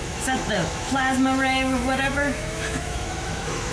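Soundtrack of a televised superhero fight scene: a steady rushing noise under long, strained yells.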